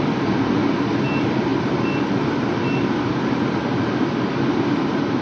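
Kitchen range hood fan running loudly and steadily over chicken pieces searing in a pan, with a few faint short beeps.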